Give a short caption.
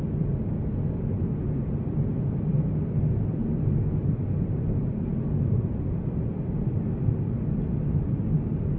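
Steady low rumble of an Airbus A350-900 airliner cabin at cruise, the airflow and engine noise heard from inside the cabin, with a few faint clicks.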